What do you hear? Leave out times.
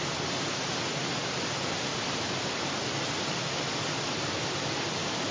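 Waterfall pouring steadily into a rock pool: an even, unbroken rush of water.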